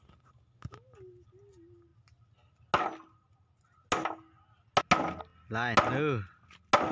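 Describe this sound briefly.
Claw hammer driving nails through a wooden batten into weathered boards: sharp, unevenly spaced blows, about eight in all, some with a brief metallic ring. A person's voice comes in briefly between the later blows.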